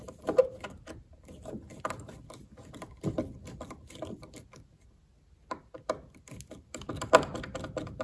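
Screwdriver turning a slotted brass screw tight in a repaired screw hole in wood: irregular clicking of the blade in the screw slot, in bunches with a short pause just past the middle. The screw is biting and holding tightly in the restored hole.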